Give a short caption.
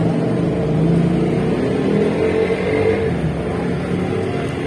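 Street traffic: scooter, motorcycle and car engines running steadily close by, with people's voices faintly in the background.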